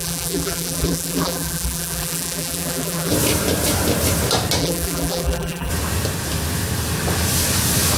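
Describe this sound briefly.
Food stir-frying in a hot pan, with many clicks of a metal utensil against the pan.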